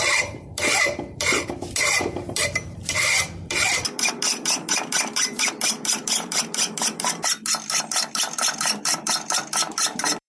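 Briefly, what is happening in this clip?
Hand file rasping on a rusty steel axe head clamped in a vise, shaping its edges: a few uneven strokes.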